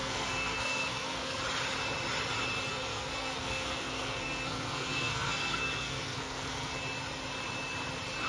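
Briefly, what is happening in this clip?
FEG EG103 600 W handheld electric dust blower running steadily, a high motor whine over the rush of air, as it blows dust out of an evaporative air cooler's grille.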